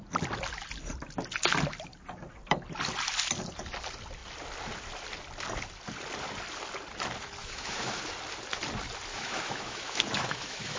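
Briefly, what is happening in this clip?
A small aluminium rowboat being rowed, with oar strokes splashing and sharp, irregular knocks of the oars against the oarlocks and metal hull.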